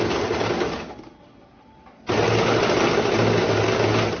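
Electric sewing machine running at speed as it stitches fabric, dying away to a stop about a second in, then starting again just after two seconds and running until it cuts off abruptly near the end.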